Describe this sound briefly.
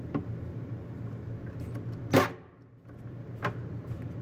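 Power drill driving screws into a metal cabinet hinge, its trigger pulsed in short bursts.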